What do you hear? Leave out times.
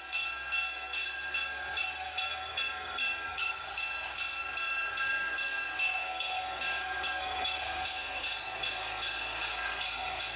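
Bell on a small narrow-gauge diesel locomotive ringing over and over at a steady rhythm as the train rolls slowly past, with the engine running and the wheels clicking on the rails.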